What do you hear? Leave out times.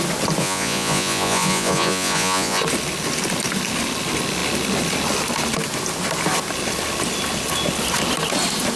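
Horse trotting on a dirt arena.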